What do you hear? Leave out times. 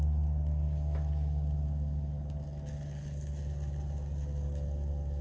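Meat sizzling and crackling faintly on a small tabletop charcoal BBQ stove, with a few scattered light clicks, over a steady low hum.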